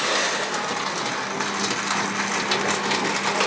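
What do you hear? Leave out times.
Material elevator of a screw packaging machine running with a steady hum and hiss, with screws clattering in quick irregular ticks as they tumble off its cleated belt into the hopper.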